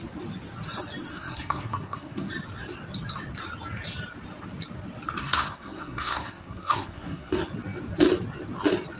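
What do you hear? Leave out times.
Close-miked crunching bites into battered, deep-fried onion rings, with chewing in between.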